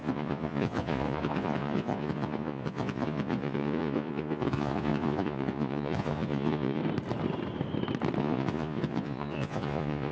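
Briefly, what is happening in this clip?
Aerial fireworks display.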